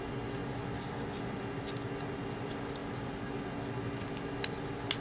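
Small plastic display-stand parts of a gashapon model kit being handled and pressed together, with faint scattered ticks and two sharp clicks about four and a half and five seconds in, over a steady low hum.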